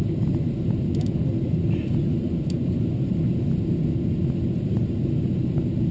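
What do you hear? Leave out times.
Steady low cabin rumble of a Boeing 777-200ER airliner descending on approach, the airflow and engine noise heard from inside the cabin at a window seat.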